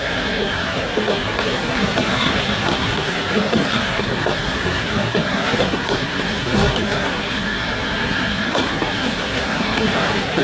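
Chopped cabbage and onion sizzling as they are stir-fried in a wok over a wok burner that runs with a steady rush, while a metal spatula scrapes and clicks against the wok.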